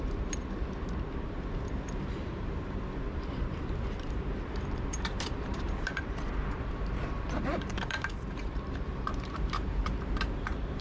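Scattered light clicks and rattles of plastic wire connectors and cables being handled, over a steady low background rumble.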